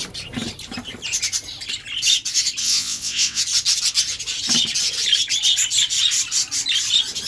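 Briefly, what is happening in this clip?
A flock of budgerigars chattering and warbling without a break, with wings flapping as birds fly about.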